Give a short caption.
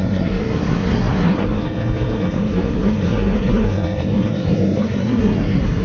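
Vehicle engine running at a fairly steady pitch with road and wind noise while driving at cruising speed, with occasional short knocks from the road.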